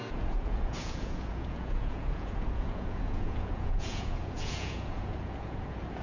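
Heavy road traffic with a steady low rumble, and four short air-brake hisses from heavy vehicles cutting through it.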